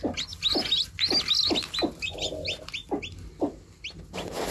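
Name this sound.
chicken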